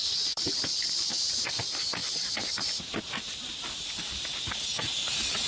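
Insects buzzing high and steady, the buzz breaking off about two and a half seconds in and coming back near the end, over a string of sharp knocks and taps from hand work.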